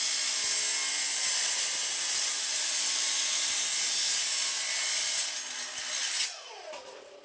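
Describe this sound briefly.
Sliding miter saw with a diamond wheel starting up and cutting through a stack of corrugated galvanized steel sheets.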